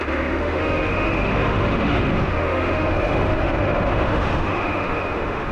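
Honda CRF250L's single-cylinder four-stroke engine, fitted with a PowerBox header, accelerating away from a stop. The revs climb, dip briefly about two seconds in, then climb again before settling.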